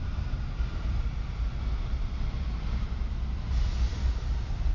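Low, steady rumble of a Norfolk Southern diesel locomotive slowly drawing an empty coal train toward the station, likely as it slows to stop.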